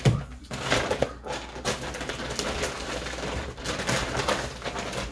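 Rustling and crinkling of a large reusable shopping bag and packaging being handled, with a few light knocks as items are moved.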